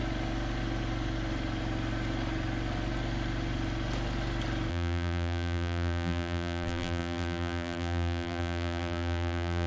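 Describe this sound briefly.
ATV engine running at a steady speed while riding along a trail, a constant drone with no change in pitch.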